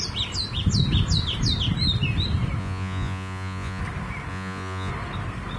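A bird calling a quick run of short, downward-sliding high chirps that stops about two seconds in, over a low rumble; after that only a faint steady hiss of outdoor background.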